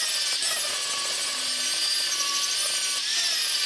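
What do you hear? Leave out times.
Sharp metallic clicks and taps as a steel part is handled on a steel table.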